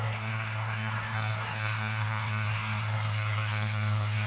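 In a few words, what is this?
aircraft engine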